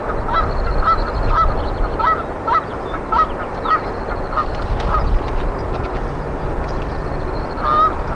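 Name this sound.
bird flock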